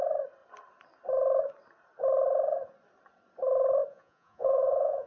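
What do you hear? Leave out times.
Collared doves (puter geni and deruk jawa) cooing in a looped bird-lure recording.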